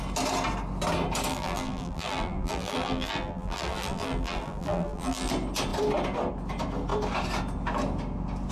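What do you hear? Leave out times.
Steel band-saw blade of a Wood-Mizer LT40 sawmill being worked off its wheels by hand after detensioning: irregular scrapes, clicks and rattles of the thin band against the wheels and the steel blade housing, over a steady low hum.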